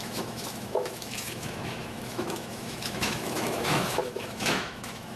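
Chicken bouillon cubes being unwrapped and dropped into a blender jar: small rustling, clicks and light taps, a few of them sharper, around the rim of the jar.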